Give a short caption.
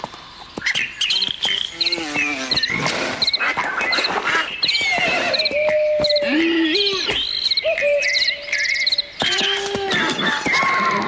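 A chorus of animal calls: rapid strings of high chirps like birdsong over lower, short calls that rise and fall in pitch, many overlapping.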